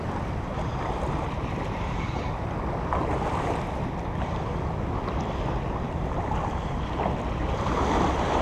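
Small waves washing against a rocky shoreline, with wind buffeting the microphone; the wash swells louder about seven and a half seconds in.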